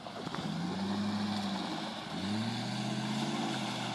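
Land Rover Discovery engine revving under load as it drives through and climbs out of a deep muddy rut: the revs rise about half a second in, drop back about two seconds in, then rise again and hold.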